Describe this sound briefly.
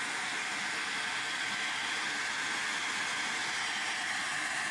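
Handheld electric hot-air dryer switched on and blowing steadily, drying wet paint on an art journal page.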